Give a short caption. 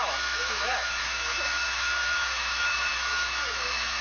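Handheld hair dryer blowing hair dry: a steady rush of air with a constant high motor whine.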